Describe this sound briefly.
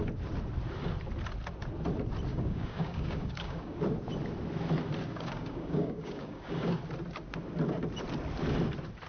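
Quad sculling boat being rowed: wind buffeting the microphone and water rushing past.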